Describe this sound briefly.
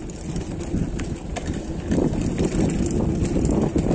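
Mountain bike rolling fast down a dirt trail: a steady rumble of tyres on dirt, with scattered clicks and rattles from the bike.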